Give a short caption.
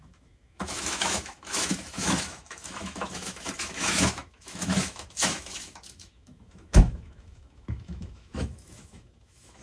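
Rummaging in a chest freezer: plastic bags of frozen food rustling and crinkling, with a handful of sharp thunks and knocks spread through.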